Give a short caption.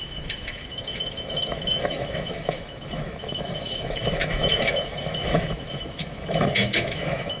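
Light metallic jingling and clinking on and off.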